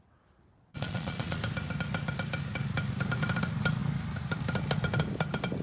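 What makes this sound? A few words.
motorcycle engine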